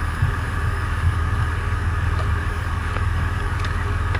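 Steady low hum of an idling engine, with a few faint ticks.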